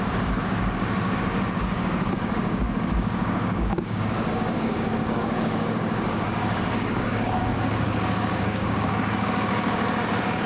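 Pickup truck engine idling steadily, a low even hum.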